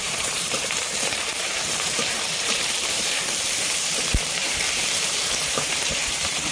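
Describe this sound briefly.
Sliced onions frying in hot oil in a kadai: a steady sizzle, with a few light clicks of stirring.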